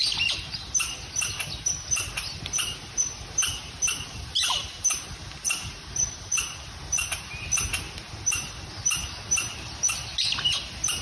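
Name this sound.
squeaky toy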